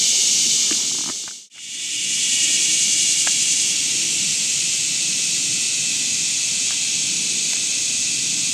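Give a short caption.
Steady, shrill drone of an insect chorus in the woods, crickets and similar insects calling without a break.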